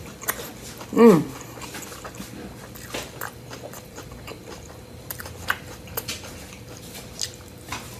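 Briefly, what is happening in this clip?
Close-up eating sounds of grilled chicken salad: wet chewing and crisp crunching of leafy greens, with scattered small clicks of a fork in the salad.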